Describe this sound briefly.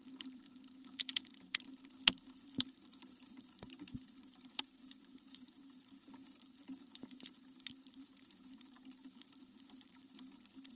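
Rain falling: irregular ticks of raindrops, a few of them much louder and sharper, over a steady low hum.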